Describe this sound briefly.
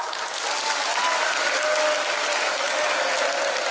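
An audience of children clapping.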